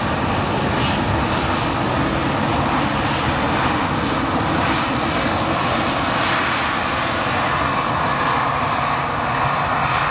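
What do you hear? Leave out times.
Jet engines of a KLM Boeing 737 (CFM56 turbofans) running at taxi power as the airliner rolls past, a steady, unbroken engine noise.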